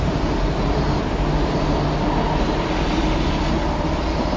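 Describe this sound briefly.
Outdoor vehicle noise: a steady motor hum with several engine tones that shift in pitch.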